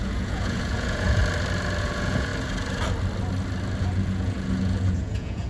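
A car's engine idling steadily.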